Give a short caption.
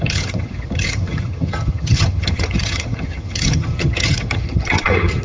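Ratchet wrench clicking in runs as bolts are turned during a car's rear shock absorber replacement.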